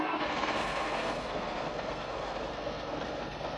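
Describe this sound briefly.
Volvo Olympian double-decker bus's diesel engine starting up.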